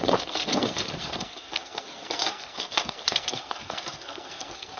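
Mountain bike rolling slowly over stone slabs, its tyres, chain and frame giving irregular knocks and clicks.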